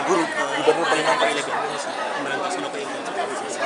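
Several people talking over one another at once: crowd chatter with no single voice standing out.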